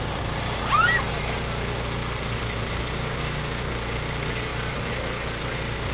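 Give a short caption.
Steady engine drone from a parked ice cream truck running.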